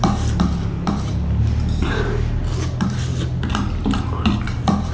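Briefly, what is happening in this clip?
Metal fork scraping and tapping against a disposable plate while gathering noodles, with slurping and chewing in between.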